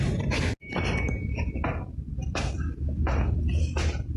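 Footsteps of a person walking up hard stone stairs, short sharp steps at an even pace of about one and a half a second, over a low hum in the station.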